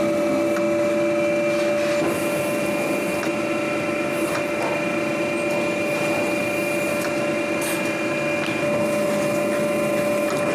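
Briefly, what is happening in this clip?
Electric leather skiving machine running with a steady motor hum and whine while leather is fed past its round bell knife to thin the edges.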